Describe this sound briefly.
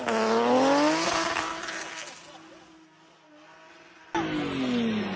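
Turbocharged BMW E30 drift car sliding past with the engine revving up and down in quick swings as the throttle is worked, over a hiss of spinning, squealing tyres.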